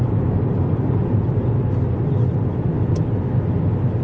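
Steady low rumble of a moving vehicle, heard from inside the cabin.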